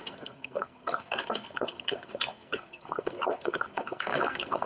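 A dog eating chunky wet canned food from a metal bowl: faint, irregular chewing and mouth clicks, several a second.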